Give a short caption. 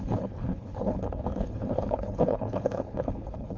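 Motorcycle engine running steadily at cruising speed, with wind buffeting the microphone and tyre noise on the paving blocks.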